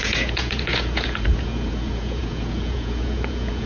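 Plastic cookie wrapper crinkling and crackling as it is handled, a quick run of crisp crackles over about the first second, then only faint room tone.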